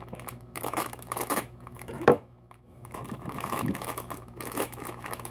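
Foil blind-bag packet crinkling as it is handled and torn open by hand, with one sharper, louder sound a little over two seconds in.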